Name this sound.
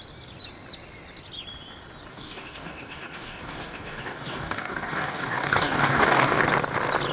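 skateboard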